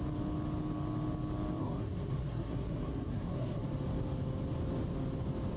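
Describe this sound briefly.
BMW M135i's turbocharged straight-six under full-throttle acceleration at high speed, heard from inside the cabin. Its pitch climbs slowly in each gear and drops at four upshifts.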